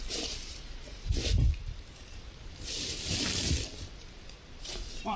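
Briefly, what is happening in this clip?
Dry brush and briars crackling and rustling as they are pushed and trampled through.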